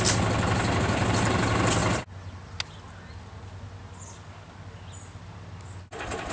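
A steady low engine hum, like a vehicle idling, that cuts off abruptly about two seconds in. After it comes quiet outdoor background with a few faint ticks and short high chirps.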